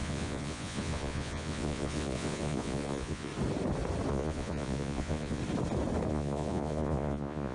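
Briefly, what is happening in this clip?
Wind buffeting a phone's microphone over waves breaking and washing against jetty rocks.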